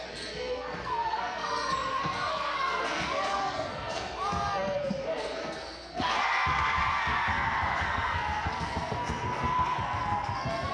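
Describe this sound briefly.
Basketball bouncing on a hardwood gym floor, with players' and spectators' voices echoing in a large gym.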